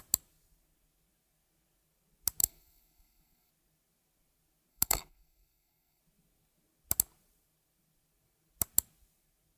Some variations of mouse click sounds